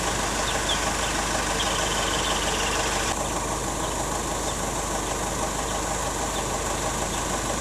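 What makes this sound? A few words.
car engine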